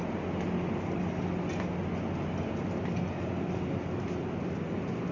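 Steady loud drone of a passenger ferry's engines and machinery: a constant low hum with a rushing noise over it.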